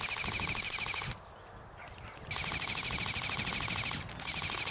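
Airsoft rifle firing on full auto in three bursts of rapid, evenly spaced shots: the first stops a little over a second in, a longer burst of about a second and a half follows after a pause, and a short burst comes near the end.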